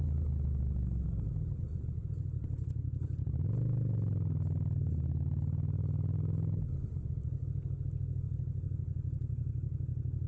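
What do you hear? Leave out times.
Yamaha MT-07's 689 cc parallel-twin engine running as the bike is ridden, a steady low exhaust note.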